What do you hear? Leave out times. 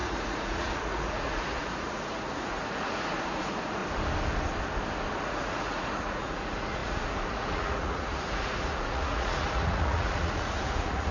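Boeing 737-800's jet engines running at low power on the ground: a steady high whine over a low, uneven rumble.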